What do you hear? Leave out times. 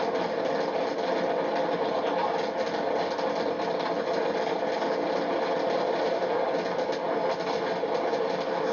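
A big fireworks display heard through a television speaker: a continuous, steady rumble and crackle of many shells with no pauses.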